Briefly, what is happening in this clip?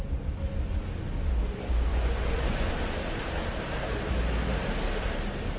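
Jeep Wrangler JK wading through a shallow creek: water splashing and churning around the tyres over a low engine rumble and wind on the microphone.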